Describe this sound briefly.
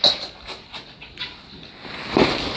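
Great Pyrenees puppies moving about on straw bedding.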